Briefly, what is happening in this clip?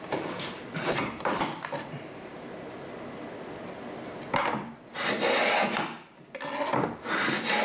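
Rabbeting plane shaving the rabbet of a wooden door jamb, in a run of quick rasping strokes.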